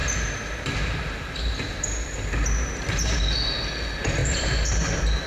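A basketball bouncing several times on a gym floor, with many short, high sneaker squeaks and the thud of players running.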